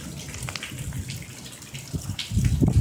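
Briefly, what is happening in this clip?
Heavy monsoon downpour: rain hissing and water streaming off a roof edge. Deep rumbles swell and fade several times over it.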